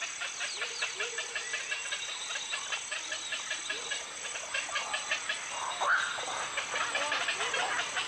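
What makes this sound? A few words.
frogs and insects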